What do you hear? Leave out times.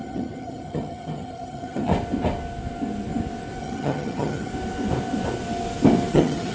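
Meitetsu electric commuter train running past along the platform, its wheels clicking over the rail joints in a steady rhythm of paired clicks, with rumble and hiss between them.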